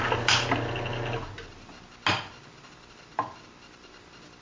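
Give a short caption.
Drill press motor running with a steady hum while a 3/16-inch bit bores a hole through a small wooden block, the pilot hole for quarter-inch threads.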